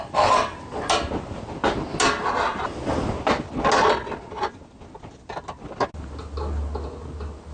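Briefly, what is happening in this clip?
Steel workpieces and tools being handled to get ready for drilling: irregular sharp knocks and clicks of metal.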